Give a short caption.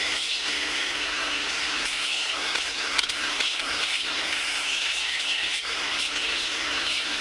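Hand-held power grinder with a trimming disc cutting into a cow's hoof horn: a continuous, steady rasping grind.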